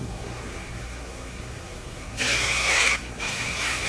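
Anti-humidity hairspray sprayed onto hair in a hissing burst a little over halfway through, then after a brief break a second, weaker burst near the end.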